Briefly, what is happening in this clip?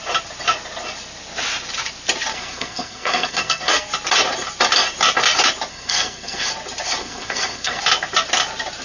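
Irregular clicking and light ticking of metal threads and plastic as a gas adapter is screwed together with a one-inch-thread propane cylinder and a Campingaz Bluecat heater.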